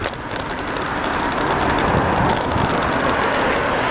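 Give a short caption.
Brompton folding bicycle being ridden over paving: tyre and road rumble with many small clicks and rattles over bumps, and wind buffeting the microphone.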